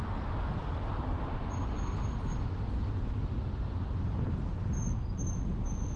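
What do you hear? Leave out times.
Steady road noise from a car driving along a town street: low engine and tyre rumble under a hiss of air and tarmac.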